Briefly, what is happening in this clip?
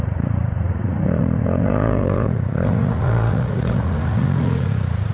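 Trail motorcycle engine revving up and down again and again.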